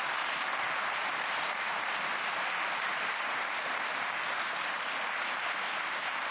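Studio audience applauding: many hands clapping in a dense, steady wash.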